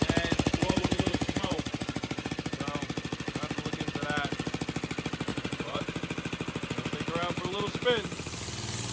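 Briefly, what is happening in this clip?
A single Tecumseh four-horsepower engine on an old Homelite Spitfire go-kart running with a fast, even firing beat.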